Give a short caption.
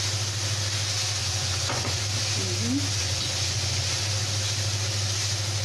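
Shredded cabbage and carrots sizzling in a frying pan as they are stirred with a wooden spatula, over a steady low hum.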